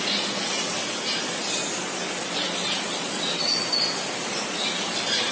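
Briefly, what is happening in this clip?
Small caged aviary finches chirping and twittering, a dense chatter of short high calls.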